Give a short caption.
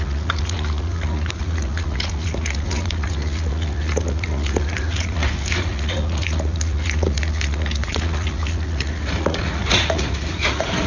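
A dog mouthing and licking at a hand: many soft, scattered wet clicks of chewing and licking over a low, steady hum.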